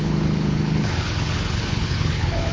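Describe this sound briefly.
A fire engine's motor running steadily at a constant speed, its tone changing abruptly several times between shots, with voices underneath.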